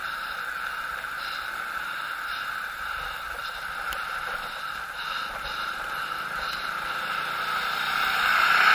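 Steady road and wind noise from riding along a paved lane. It swells louder about seven and a half seconds in as a motor scooter passes close by.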